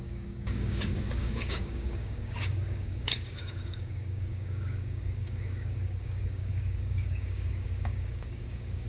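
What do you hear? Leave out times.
Steel axle shaft and universal joint being handled and fitted by hand: scattered small metal clicks and knocks.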